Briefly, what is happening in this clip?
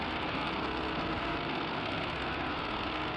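A 1956 Farmall Cub's small four-cylinder flathead engine running steadily as the tractor is driven.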